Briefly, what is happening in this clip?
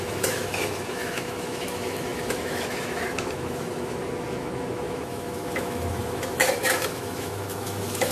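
Diced potatoes frying in a nonstick pan while a spatula stirs and scrapes them, with frequent clicks of the spatula against the pan over the sizzle.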